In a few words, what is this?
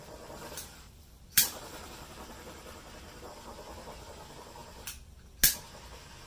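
click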